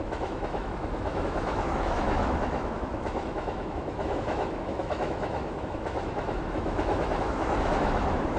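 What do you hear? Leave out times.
Train running on rails: a steady rumble with the clickety-clack of wheels over rail joints.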